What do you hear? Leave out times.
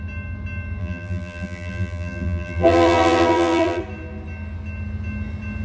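Union Pacific diesel locomotive's multi-chime air horn sounding the grade-crossing signal: two long blasts, a short one.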